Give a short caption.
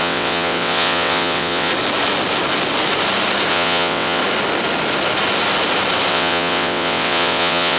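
Onboard sound of an RC model plane in flight: a steady rush of airflow over the camera, with the motor and propeller running underneath.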